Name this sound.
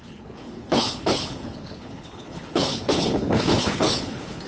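freight train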